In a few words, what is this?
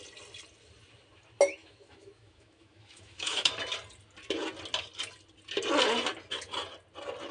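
pouring water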